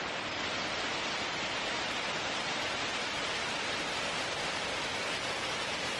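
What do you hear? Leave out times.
Steady rushing of a mountain stream, an even wash of water noise that does not change.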